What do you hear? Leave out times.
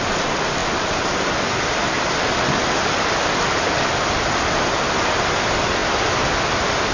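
Steady rain falling, an even hiss of many drops.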